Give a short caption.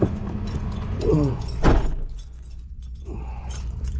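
A bunch of keys jangling on their ring while someone climbs into a Ford van's driver's seat.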